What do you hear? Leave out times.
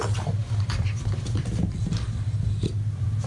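A French bulldog puppy and an adult bulldog playing together, with many short scuffling clicks over a steady low hum.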